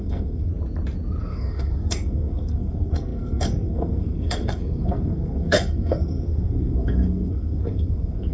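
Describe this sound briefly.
Close-miked drinking from a glass: scattered small mouth clicks and soft swallowing sounds over a steady low hum.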